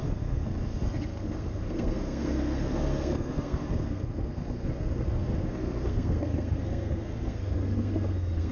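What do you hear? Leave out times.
ATV engine running steadily while riding along a dirt trail, its pitch rising and falling a little with the throttle.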